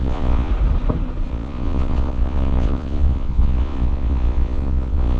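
Wind buffeting the microphone of a camera riding on a mountain bike moving down a dirt singletrack, a steady low rumble, with the tyres rolling over the dirt and a few faint ticks.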